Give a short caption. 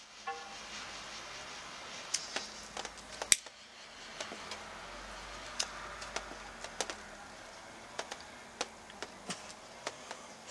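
A cigar being lit and puffed: scattered small clicks and lip smacks from drawing on it.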